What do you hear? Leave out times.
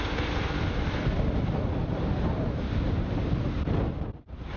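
Heavy wind buffeting on the microphone over a Bayliner 245 sports cruiser running at speed on its MerCruiser 5.0-litre V8 sterndrive, heard as a faint steady engine hum under the rush of water.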